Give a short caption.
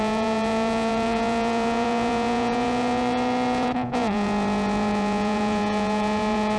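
Subaru BRZ race car's 2.0-litre flat-four engine heard from inside the cabin at full throttle.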